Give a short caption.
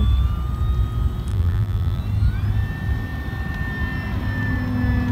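Electric motor and propeller of an E-flite PT-17 radio-controlled biplane whining in flight. Its pitch rises and falls in smooth steps several times as the throttle is changed and the plane passes. Underneath runs a steady low rumble of wind on the microphone.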